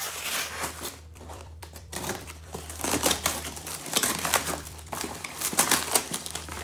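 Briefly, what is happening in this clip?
Cardboard box being torn open and plastic wrap crinkling as packed parts are pulled out, in irregular bursts of tearing and rustling over a steady low hum.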